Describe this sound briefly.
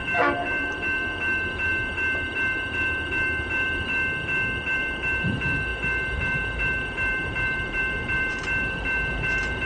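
A steady chord of high tones held throughout, over gusts of wind buffeting the microphone.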